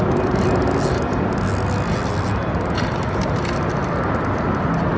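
Fishing reel clicking as a hooked fish is played on the line, over a steady rushing background.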